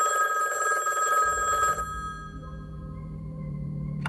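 Old rotary telephone bell ringing with a rattling ring for about two seconds, then fading away. A low steady hum comes in underneath, and a single sharp click near the end as the handset is picked up.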